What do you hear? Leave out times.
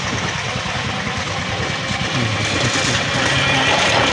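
An engine running steadily, with an even fast pulsing.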